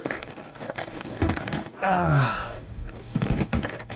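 Cardboard collection boxes in shrink-wrap being handled and moved, giving short knocks and crinkles. About two seconds in comes a short wordless voice sound that falls in pitch.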